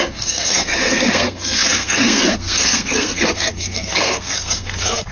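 A run of about ten rough scraping strokes in irregular succession, stopping suddenly near the end.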